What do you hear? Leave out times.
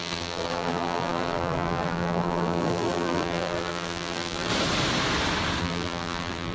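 Water spray from the PDQ LaserWash M5's touchless gantry hitting the car's roof and glass, heard from inside the cabin as a loud, even rush.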